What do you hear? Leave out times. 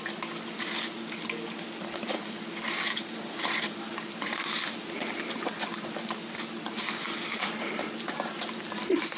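A dog biting and chewing an apple held out in a person's hand.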